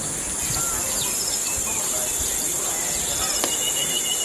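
Open-field ambience: a steady high-pitched insect drone with scattered bird chirps and short sweeping calls. A faint knock comes about three and a half seconds in, and a sharper knock right at the end.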